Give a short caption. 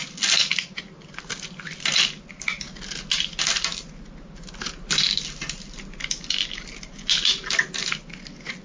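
A dry bar of soap, scored into a grid of small cubes, crunching and crackling as a utility-knife blade and fingertips break the cubes off. It comes in irregular bursts of crackles with short pauses between them, and a few sharp single snaps.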